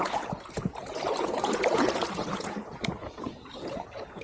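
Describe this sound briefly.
Kayak paddle strokes.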